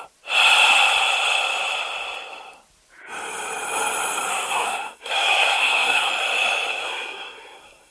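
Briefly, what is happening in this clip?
Slow, deep human breathing close to the microphone.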